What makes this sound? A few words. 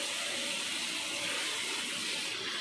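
sizzling pan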